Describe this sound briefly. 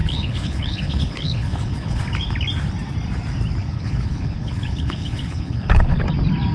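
Rural outdoor ambience: songbirds chirping in short trills on and off over a steady low rumble, with a faint steady high-pitched drone.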